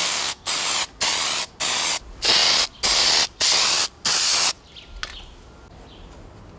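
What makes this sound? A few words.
spray can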